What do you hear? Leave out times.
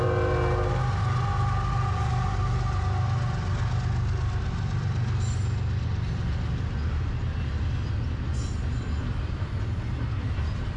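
Two diesel locomotives heading a freight train pass at speed, with a steady low engine rumble.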